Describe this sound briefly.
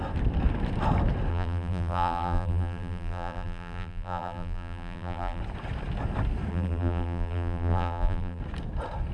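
Mountain bike rolling fast down a dirt singletrack: wind buffeting the camera microphone and tyre rumble over the ground, with frequent brief rattles from the bike.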